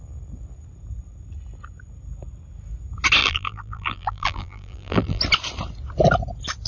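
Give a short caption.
Young macaques: faint chewing on papaya.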